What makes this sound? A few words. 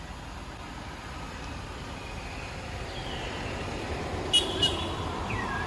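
motor vehicle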